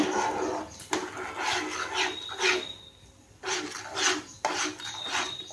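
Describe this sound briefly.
Spatula scraping around a nonstick frying pan as it stirs thick semolina and pineapple halwa, in repeated strokes with brief pauses. The halwa is kept moving so it does not form lumps while it thickens.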